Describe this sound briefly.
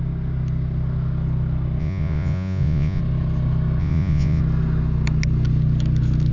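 Side-by-side UTV engine running low and steady.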